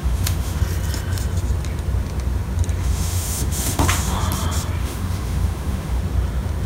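Hands pressing and rubbing washi tape down onto a paper planner page, with faint paper rustling and a sharp click about four seconds in.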